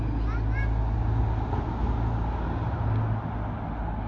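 Steady low outdoor rumble, with two short rising chirps about half a second in.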